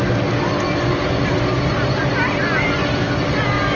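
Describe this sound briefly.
A vehicle engine running steadily at low speed as it rolls slowly along the street, with people's voices in the background.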